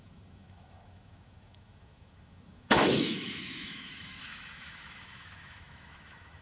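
A single shot from a 6mm Creedmoor bolt-action rifle with a 105-grain Hornady BTHP match load, about three seconds in, its report rolling away over a couple of seconds. About four seconds later comes a faint short ring of the bullet striking the steel plate at 1050 yards.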